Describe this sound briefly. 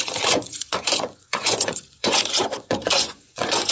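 Rusted sheet steel on a car's lower body panel being picked and broken away with a hand tool.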